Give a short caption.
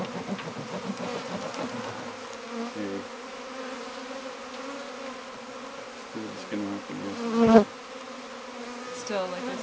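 Honeybees buzzing around an opened hive: a steady hum from many bees in the air. A few sharp knocks sound through it.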